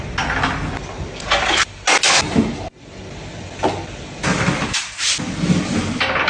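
Household tidying noises: fabric rustling and small objects being picked up, knocked and set down on a wooden coffee table, loudest in a sharp clatter about two seconds in.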